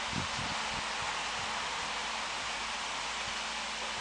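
Steady outdoor hiss and rustle, with a few soft low thumps between about half a second and one and a half seconds in.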